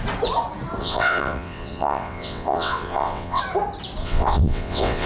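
Chickens: chicks peep over and over in short, falling cheeps, several a second, with lower clucking under them. A wire cage knocks twice, near the middle and towards the end.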